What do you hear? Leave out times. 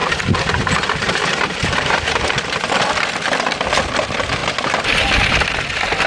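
Horse-drawn carriage rolling over a gravel track: wheels crunching and rattling in a dense, steady crackle of small clicks.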